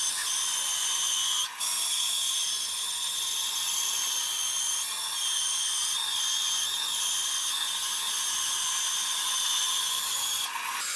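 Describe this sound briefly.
Benchtop band saw running, its blade ripping a wooden board fed along the fence: a steady, high-pitched cutting noise, with a few momentary dips.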